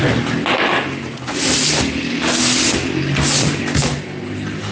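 A knock as a knife is set down on a paper-covered table, then four swishing brushing strokes as a hand sweeps wood scrapings off kraft paper.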